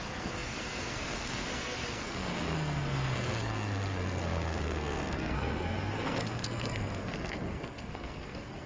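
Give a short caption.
Steady wind rush on an onboard camera with the electric motor and propeller of an E-flite Timber RC plane in flight. The motor's pitch dips briefly.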